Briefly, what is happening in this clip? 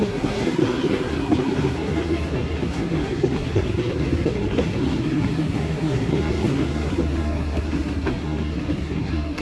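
Passenger coaches of a departing express train rolling past, their wheels clattering steadily over the rail joints.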